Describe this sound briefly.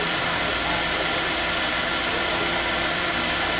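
Filament spool spinning freely on a ball-bearing spool holder, a steady, even whir.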